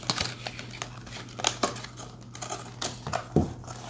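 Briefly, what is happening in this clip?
A cardboard flashlight box and its white card inner box being opened and unpacked by hand: irregular rustling, scraping and sliding of card and paper, with a few louder, sharper handling noises.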